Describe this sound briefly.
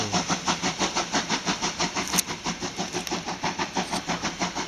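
Passenger coaches of a steam-hauled train rolling past close by with a heavy rumble.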